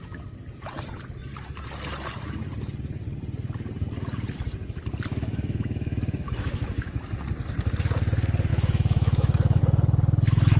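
A small engine running steadily, growing louder about seven and a half seconds in, over occasional splashing of water as someone wades through shallow paddy water.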